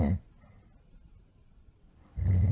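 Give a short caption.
A person snoring loudly.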